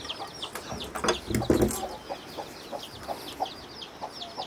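Domestic chickens clucking now and then under a fast, continuous run of short, falling high chirps from small birds. About one and a half seconds in, a few loud knocks and handling noises stand out.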